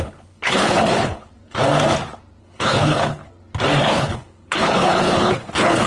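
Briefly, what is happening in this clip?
Hand-held immersion blender puréeing avocado, tomato, onion and herbs for guacamole in a glass bowl.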